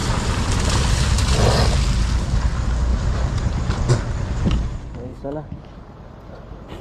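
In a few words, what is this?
vehicle engine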